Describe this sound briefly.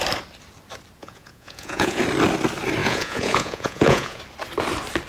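Cardboard box being opened: a blade slitting the packing tape and the flaps pulled apart.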